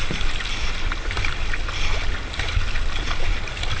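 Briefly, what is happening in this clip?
Double-bladed paddle strokes splashing and dipping in river water from a kayak under way, with wind buffeting the microphone.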